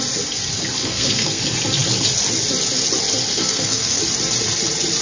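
Kitchen tap running steadily into a stainless steel sink, the stream splashing over a wet, scalded quail and the hands rubbing its feathers off.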